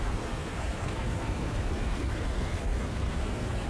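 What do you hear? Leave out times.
Heavy rain falling steadily.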